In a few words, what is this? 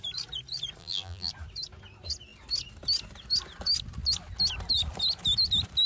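duckling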